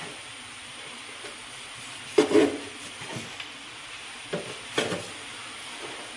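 Kitchen knife cutting through a whole chicken on a plastic cutting board: a few knocks of the blade and carcass against the board, loudest about two and a half seconds in, with two more around the five-second mark, over a steady low hiss.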